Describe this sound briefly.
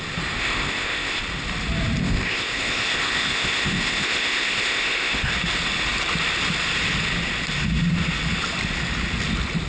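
Sea kayak paddling: paddle blades dipping and splashing.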